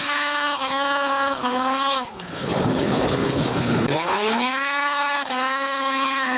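Ski-Doo 600 snowmobile engine revving hard under throttle, its pitch rising and falling several times, dropping away for a moment near the middle, then climbing sharply and holding at high revs.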